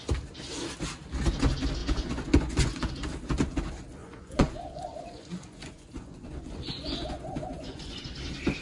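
Pigeons cooing: three short rising-and-falling coos, a few seconds apart in the second half, over scattered sharp knocks and low handling noise.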